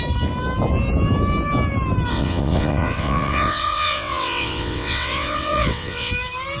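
Control-line aerobatic model plane's motor, a steady whine whose pitch rises and falls again and again as the plane circles and manoeuvres around the pilot. Wind rumbles and buffets on the microphone throughout.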